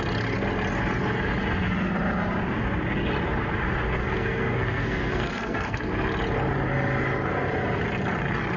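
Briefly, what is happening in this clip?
Loud, continuous running of several motor vehicle engines, with pitches rising and falling as they rev.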